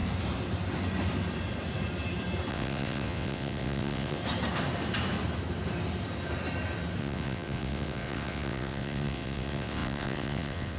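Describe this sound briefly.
Double-stack intermodal freight train rolling past, its loaded container well cars giving a steady low rumble with wheel clatter over the rail joints.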